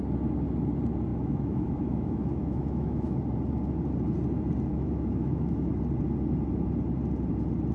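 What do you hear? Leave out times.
Cabin noise inside a Boeing 737-800: a steady low rumble of the engines and airflow.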